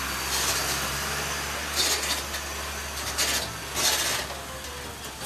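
Tata log truck's diesel engine running as it passes close by, a steady low hum, with several short hisses over it.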